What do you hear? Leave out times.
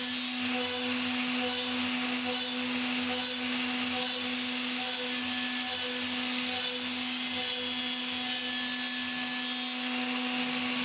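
CNC router spindle running with a steady motor tone while a small end mill cuts an aluminium gear, with the hiss and chatter of the cut. The cutting sound shifts a few times as the tool moves in and out of the work.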